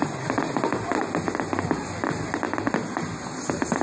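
Fireworks crackling: a dense, irregular stream of sharp pops and snaps, several a second, from crackling bursts in the sky.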